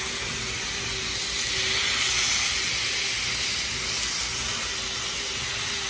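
N scale model train running on track: the Intermountain locomotive's small motor hums and the wheels give a steady hiss on the rails. The sound swells slightly about one and a half to two and a half seconds in as the train passes closest.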